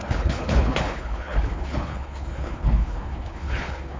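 Boxing gloves smacking during sparring: a quick run of sharp hits in the first second, then a heavy thud near three seconds in.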